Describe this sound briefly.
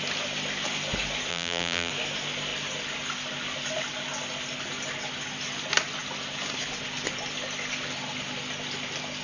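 Aquarium filter running in a turtle tank: a steady splash and trickle of water over a low motor hum, with a few sharp clicks.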